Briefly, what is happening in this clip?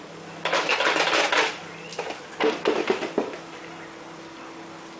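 Irregular clattering and rustling from handling things at a fridge, as carrots are taken out.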